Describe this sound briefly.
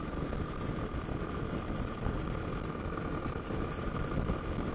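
Motorcycle engine running at a steady highway cruise, with wind rushing over the rider's microphone and a faint steady whine.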